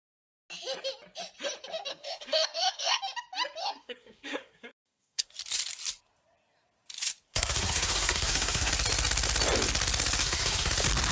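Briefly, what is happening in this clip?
A short wrong-answer buzzer.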